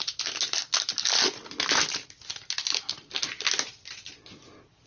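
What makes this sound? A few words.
card pack wrapper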